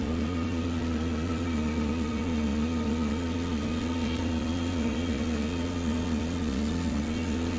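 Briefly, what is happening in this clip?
Ventrac 4500Z compact tractor's engine running steadily at working throttle.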